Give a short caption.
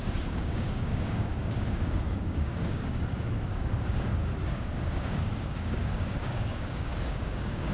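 Intermodal freight train cars, container and trailer flatcars, rolling past close by: a steady, loud rumble and clatter of steel wheels on the rails.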